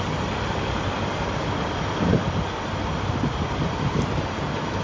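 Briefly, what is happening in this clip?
Heavy diesel truck engine idling steadily.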